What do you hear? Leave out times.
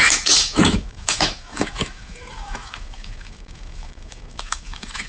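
Soft white slime pressed and kneaded by hand: faint clusters of small crackling clicks and squishes.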